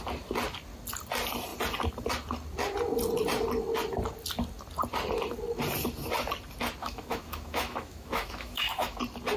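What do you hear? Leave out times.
Close-miked chewing of kadhi chawal, a rice and yogurt-gram-flour curry eaten by hand: a steady run of small, quick, wet mouth clicks and crunches.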